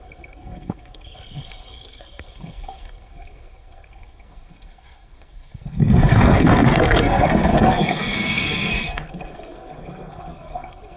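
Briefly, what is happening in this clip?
Scuba diver breathing through an open-circuit regulator underwater.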